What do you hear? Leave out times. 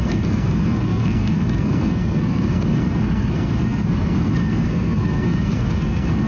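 Boeing 737-800's CFM56-7B engines at takeoff thrust heard from inside the cabin during the takeoff roll: a steady deep noise with faint high whining tones over it, and a single click late on.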